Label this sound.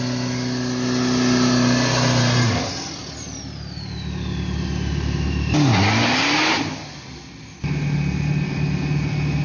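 pickup truck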